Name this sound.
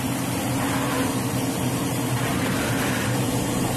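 CNC machining center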